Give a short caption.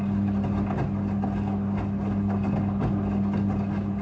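Front-loading washing machine's drum turning during the rinse: after a click.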